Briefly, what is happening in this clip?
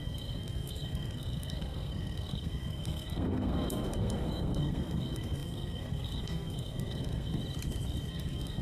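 Campfire crackling with scattered sharp pops over a low rumble, with crickets chirping steadily in a pulsing trill throughout.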